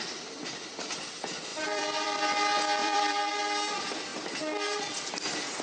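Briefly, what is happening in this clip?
CC 203 diesel-electric locomotive hauling a freight train toward the listener, its rumble and wheel clatter growing louder.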